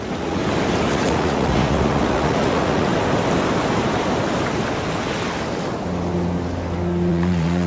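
Ocean surf washing in a steady rush, fading in at the start. About five and a half seconds in, a low steady held tone joins underneath.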